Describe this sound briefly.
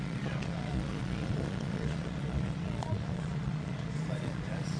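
Footbag being kicked during a footbag net rally.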